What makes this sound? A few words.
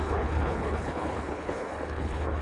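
crow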